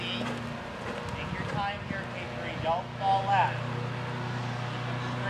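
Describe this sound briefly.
A steady low mechanical hum, like an idling engine, runs throughout, with short distant voice calls breaking in now and then.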